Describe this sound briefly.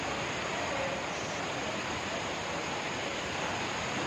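Loud, steady rush of water from a flood torrent and heavy rain, an even roar with no breaks.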